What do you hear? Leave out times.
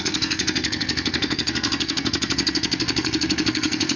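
An engine running steadily.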